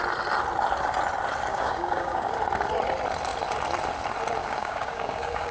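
Pasta in tomato sauce simmering in an electric pot with a steady, fine bubbling sizzle. A silicone spatula stirs through it at the start.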